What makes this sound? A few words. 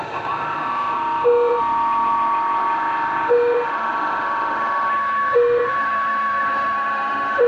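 patient monitor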